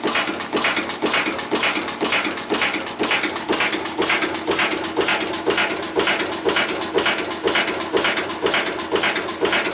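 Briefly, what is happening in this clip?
Enclosed cold-heading screw former for self-tapping screws running steadily.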